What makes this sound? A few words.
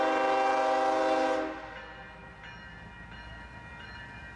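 train horn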